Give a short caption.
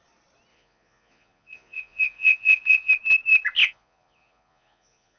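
Indian palm squirrel giving its chirping call.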